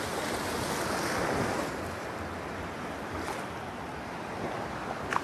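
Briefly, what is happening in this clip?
Ocean surf breaking and washing over the shallows.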